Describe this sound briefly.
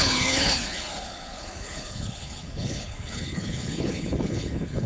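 Nitro glow engine of a CEN Genesis radio-controlled monster truck revving up and down in bursts, its pitch rising and falling.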